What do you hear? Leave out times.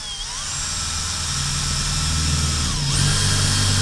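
Makita cordless drill drilling a pilot hole through the van's sheet-metal body panel.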